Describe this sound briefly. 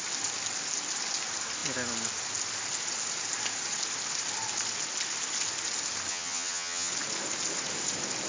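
Heavy rain falling steadily in a thunderstorm.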